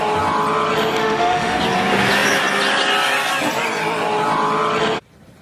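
Monster truck engine running hard and revving as the truck jumps, cutting off abruptly about five seconds in.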